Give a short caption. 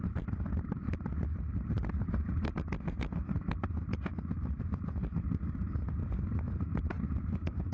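Razor kick scooter's wheels rolling fast over a concrete sidewalk: a steady rumble with frequent clicks and rattles.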